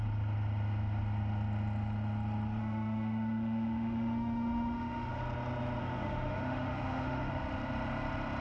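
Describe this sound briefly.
Motorcycle engine running steadily under way.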